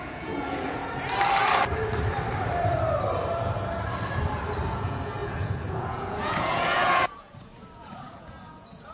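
Basketball game in a gym: a ball bouncing on the hardwood under a steady mix of voices, with two loud bursts of shouting and cheering from the crowd, about a second in and again around six and a half seconds in. Just after that the sound drops suddenly to quieter game noise.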